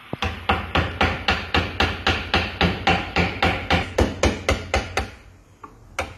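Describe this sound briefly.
Mallet striking a woodcarving gouge as it cuts into a wooden sculpture.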